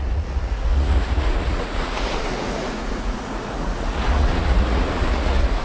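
Wind gusting across the camera microphone: a low, uneven buffeting rumble with a rushing hiss that swells twice, a few seconds apart.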